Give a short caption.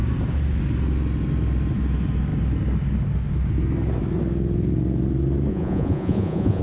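Heavy wind buffeting on the microphone of a moving vehicle, over a running engine.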